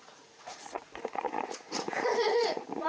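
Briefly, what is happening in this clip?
Children's voices in a small room.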